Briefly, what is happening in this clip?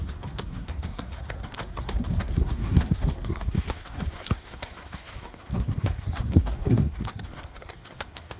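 A horse's hoofbeats on a dirt track as it is ridden along, a steady run of strikes with some low rumble in the background.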